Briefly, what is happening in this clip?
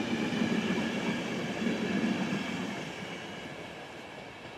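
InterCity 225 Mk4 coaches rolling slowly past.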